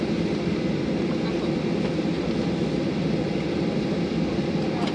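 Cabin noise inside a Boeing 737-800 taxiing after landing: its CFM56 engines idling, heard as a low, steady rumble.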